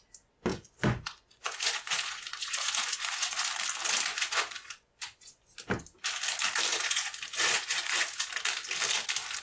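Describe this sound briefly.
Thin clear plastic wrapper crinkling and crackling in bursts as gloved hands open it and pull out sticks of modelling clay.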